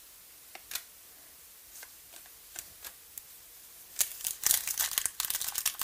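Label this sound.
foil wrapper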